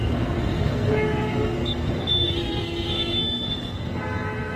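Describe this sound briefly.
Several vehicle horns honking in traffic, long held honks that overlap and change pitch, over a steady wash of street noise.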